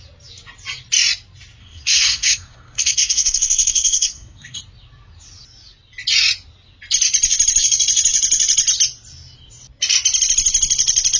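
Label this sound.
woodpecker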